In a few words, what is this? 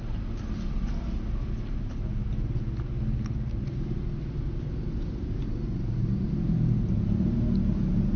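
vehicle engine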